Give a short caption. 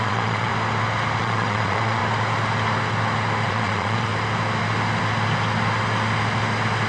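New Holland TM135 tractor's diesel engine running steadily under load while driving a Kuhn power harrow and seed drill: a steady low drone under a broad haze of working noise, growing slightly louder.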